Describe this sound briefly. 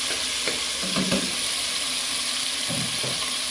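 Diced chicken breast frying in very hot oil in an aluminium pot: a steady, loud sizzle.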